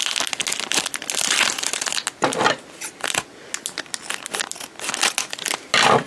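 Foil blind-bag packet crinkling in the hands and being cut open with scissors: irregular crackling rustles and small snips, with a louder crinkle near the end.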